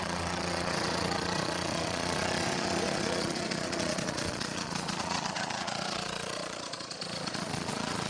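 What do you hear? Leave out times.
Several VeloSoleX mopeds' small two-stroke engines running as they ride past, a buzzing whose pitch bends up and down as each one goes by, over a steady low drone.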